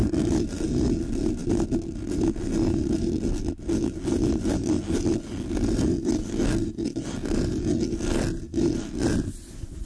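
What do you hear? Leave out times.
Hands rubbing and swirling fast over the grille of a Blue Yeti microphone, giving loud handling noise: a dense low rumble with rapid scratchy strokes.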